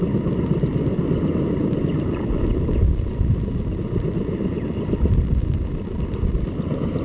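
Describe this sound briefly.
Mil Mi-8-type transport helicopter running on the ground with its rotors turning: a steady rushing noise with the rotor wash buffeting the microphone.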